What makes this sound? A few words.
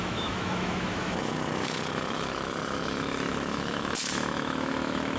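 vehicle engine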